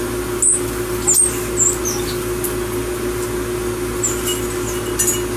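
Small songbirds giving short, very high chirps, several in quick succession early on and one or two more near the end, over a steady low hum.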